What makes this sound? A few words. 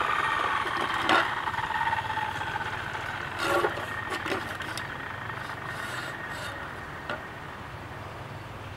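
level on stone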